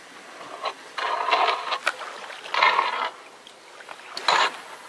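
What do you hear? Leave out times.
A person's voice in drawn-out, wavering phrases with short pauses between them.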